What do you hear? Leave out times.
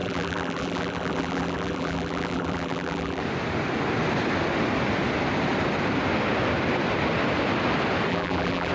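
Ocean waves washing onto a sandy beach.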